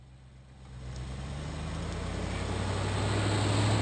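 Land Rover Defender 90's engine pulling at a steady low pitch as it climbs a deep wet-snow hill, growing steadily louder as it comes up to the camera.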